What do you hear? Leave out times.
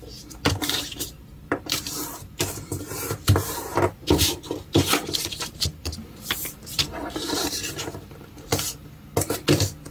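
A sheet of A4 printer paper being folded and creased by hand.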